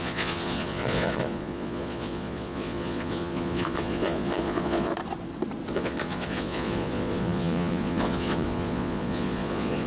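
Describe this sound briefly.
Honeybees buzzing in a steady low hum from an opened Apidea mini mating nuc.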